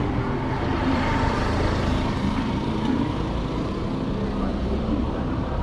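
Street traffic: motor vehicle engines running close by, with a passing vehicle swelling in the middle.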